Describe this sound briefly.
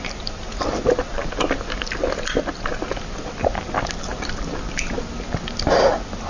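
Close-miked chewing of soft, fatty braised pork mesentery fat (鸡冠油) in chili oil: many small wet clicks and smacks.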